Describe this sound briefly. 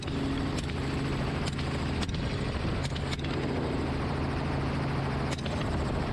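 Helicopter rotor and engine running steadily, heard from inside the open-doored cabin, with short sharp sounds scattered through it.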